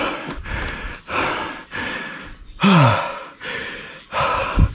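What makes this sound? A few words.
breathing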